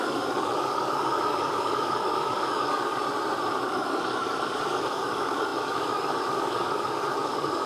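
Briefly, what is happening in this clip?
Long-wand blowtorch burning with a steady, loud roar as its flame plays over the sanded wood of a chainsaw-carved pumpkin, scorching it to seal the wood and burn off the fuzz.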